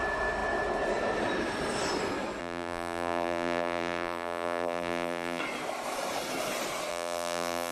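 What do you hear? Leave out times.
Passenger train hauled by a class 132 diesel locomotive passing on a curve.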